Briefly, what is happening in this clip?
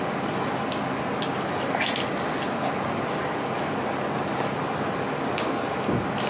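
Close-miked eating by hand: wet chewing and mouth smacks, with fingers squishing rice and curry on a steel plate. These come as scattered short, moist clicks over a steady background hiss.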